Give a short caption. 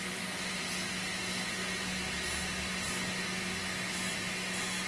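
Wood lathe motor starting up.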